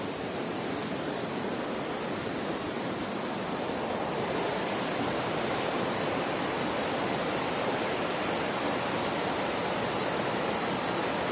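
Mountain river rushing over boulders in white-water rapids, a steady, even rush of water.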